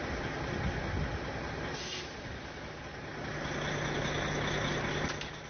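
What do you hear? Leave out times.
Semi truck's diesel engine idling, with several sharp hisses of air brakes being released.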